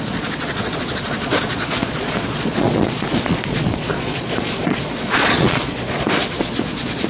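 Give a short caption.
Soft rubbing and rustling of a hand stroking a dog's fur close to the phone's microphone, with a few light clicks and taps of handling noise scattered through.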